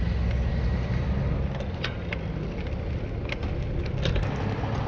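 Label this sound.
bicycle tyres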